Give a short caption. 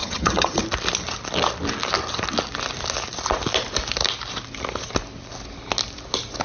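Homemade slime being kneaded and stretched by hand, with irregular sticky clicks and tearing crackles as it pulls apart. The slime is still coming together.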